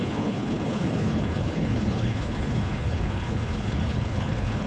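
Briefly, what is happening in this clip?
Homemade Frosty T-style gas burner running at 10 PSI with forced air from a shop vacuum: a steady rushing noise of flame and blower with a low hum, even and without pulsing.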